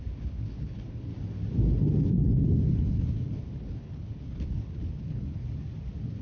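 Thunder: a low rumble swells about two seconds in, peaks, then rolls away over the next couple of seconds.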